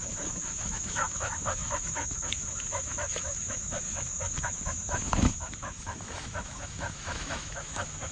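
Close-up rapid panting of a running dog, in quick regular breaths about four a second. A steady high insect whine runs underneath, and there is one louder thud about five and a half seconds in.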